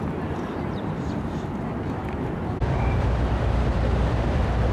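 Outdoor background noise. About three seconds in it changes abruptly to a louder, steady low rumble.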